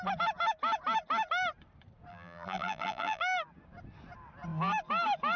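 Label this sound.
snow goose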